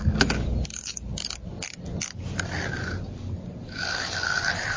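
Spinning fishing reel clicking and ratcheting as a hooked carp is played on light tackle, a quick irregular run of clicks in the first two seconds or so, then quieter.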